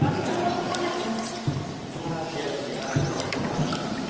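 Indistinct voices talking, with dull knocks about every second and a half.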